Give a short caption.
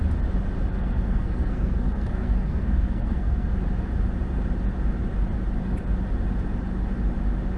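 Steady road and engine noise of a car driving on a highway, with a low hum.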